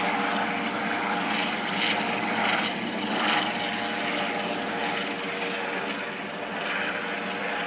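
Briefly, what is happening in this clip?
Eurocopter AS365 Dauphin air-ambulance helicopter lifting off from hover and climbing away, loud throughout. Its rotor and turbine sound carries several whining tones that drift slowly in pitch as it moves.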